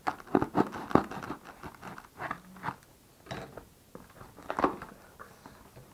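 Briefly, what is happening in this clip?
Cardboard parcel being opened by hand: scattered crackles, scrapes and knocks of packing tape and cardboard.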